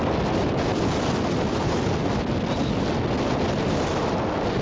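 Wind buffeting the camera microphone: a loud, steady rushing rumble, heaviest in the low end.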